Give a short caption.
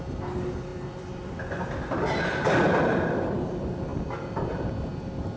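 Heavy anchor chain clanking and scraping against steel as a hydraulic deck crane shifts it, over a steady machinery rumble.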